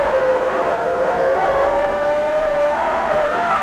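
Football stadium crowd holding one long, slowly rising yell of many voices as the kickoff is made.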